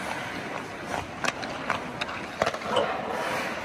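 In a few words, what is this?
ice skates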